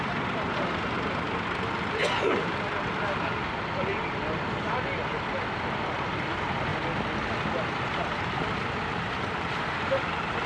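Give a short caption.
Engines of a procession of vintage tractors running at low speed as they move off in a line.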